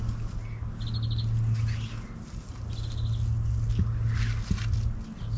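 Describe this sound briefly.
Footsteps and a dog moving about on grass under a steady low hum.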